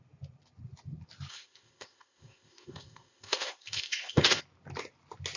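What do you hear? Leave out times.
A sealed hockey card box being handled and opened.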